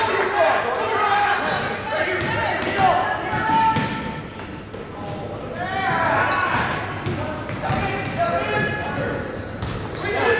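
Basketball game in an echoing gym: a ball bouncing on the hardwood floor in repeated sharp knocks, with voices calling out across the hall.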